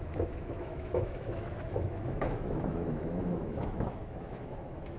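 Train running: a steady low rumble with scattered clicks and knocks.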